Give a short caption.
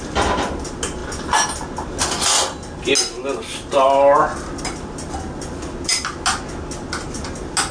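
Kitchenware being handled on a counter.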